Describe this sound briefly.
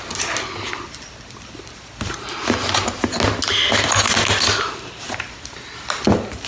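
Scattered clicks, taps and rustling of objects being handled on a tabletop.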